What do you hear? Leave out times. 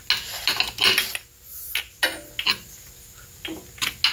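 Open-end wrench on the brass hose fitting of a propane demand regulator, tightening it: irregular sharp metal clicks and taps as the wrench is set on the nut, turned and repositioned.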